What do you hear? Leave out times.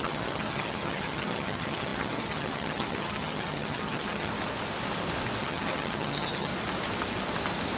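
Steady recorded rainfall, an even hiss of drops falling on a surface, with faint low steady tones underneath.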